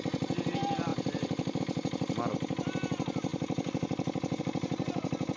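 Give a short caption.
Small engine driving a water pump, running at a steady speed with a rapid, even chug, pumping water out of the pond through its hose.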